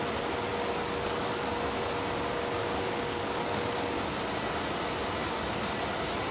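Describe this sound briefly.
Paper machine running: a steady, dense mechanical noise with no rhythm.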